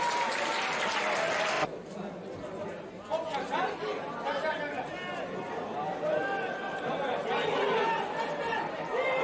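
Several voices talking and calling out at once, the words unclear. The sound breaks off abruptly about one and a half seconds in at an edit, after which the voices are quieter.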